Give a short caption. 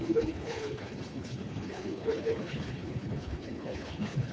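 Freight train cars (tank cars and covered hoppers) rolling past with a steady rumble, their wheels clacking now and then over rail joints.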